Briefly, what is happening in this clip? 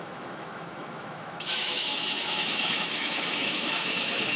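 Large circular sawmill blade cutting through a log on the carriage.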